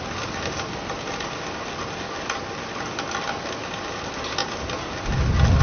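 Steady rain pattering, with scattered drips ticking. Near the end a loud low rumble swells up suddenly.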